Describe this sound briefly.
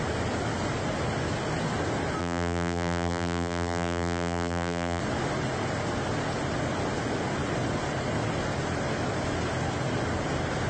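Heavy rain pouring down: a loud, steady hiss of a tropical downpour.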